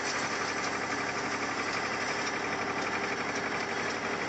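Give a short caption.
Two-wheel walking tractor's engine running steadily under load while mowing grass, with a rapid, even pulse.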